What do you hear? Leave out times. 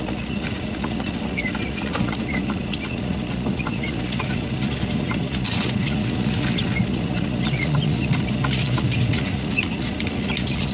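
Day-old quail chicks moving about: light pattering and scratching with a few sharper taps, and faint peeping, over a steady low hum.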